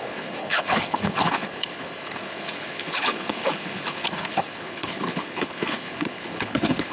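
Irregular light taps, knocks and scrapes from hands and fittings handled against a black corrugated plastic culvert pipe, with the strongest knocks about a second in and near the end.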